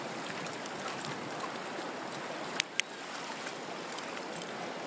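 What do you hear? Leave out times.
Ocean surf washing in over wet sand: a steady rush of foaming water.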